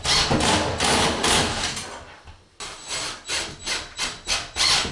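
Cordless impact driver driving screws through a bathroom exhaust fan's sheet-metal housing into a ceiling joist, in two runs of rapid rattling strokes with a short pause about halfway through.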